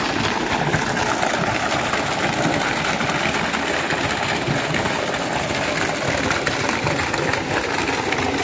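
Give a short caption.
Steady rushing of falling water from a waterfall and the stream below it, an even hiss with no pauses.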